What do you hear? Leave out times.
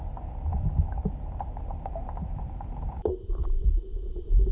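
Muffled low rumble of water moving against an underwater camera housing, with scattered small clicks and knocks.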